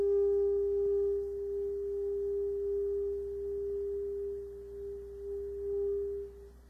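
Solo alto saxophone holding one long, soft, nearly pure note that swells slightly and then stops near the end.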